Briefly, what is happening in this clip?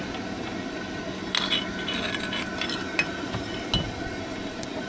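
Small electric blower motor on a miniature steam locomotive's chimney, running with a steady hum to draw the fire while steam is raised. A few light metallic clinks and ticks come at scattered moments over it.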